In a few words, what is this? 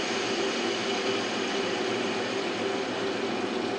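lathe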